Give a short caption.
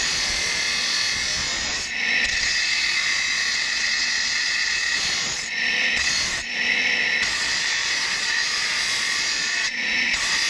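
Bench grinder wheel grinding a steel axe blade.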